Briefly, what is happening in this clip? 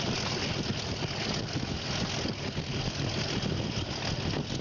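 Class 37 diesel locomotive's English Electric V12 engine running as it travels, heard from the nose of the locomotive with wind noise.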